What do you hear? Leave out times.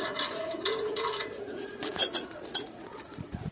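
Light metallic clinks and taps of small steel parts being handled and set against a sheet-steel workpiece.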